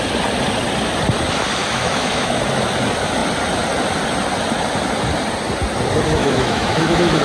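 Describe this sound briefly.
Water rushing steadily over a concrete weir and splashing down a stony bank.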